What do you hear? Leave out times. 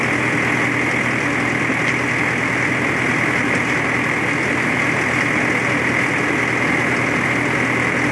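A road-rail Ferguson tractor's engine running steadily as the tractor travels along the railway track, a loud, even drone that does not change.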